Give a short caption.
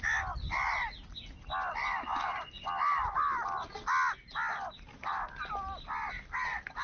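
A flock of house crows cawing nonstop, with many harsh calls overlapping, while they feed together.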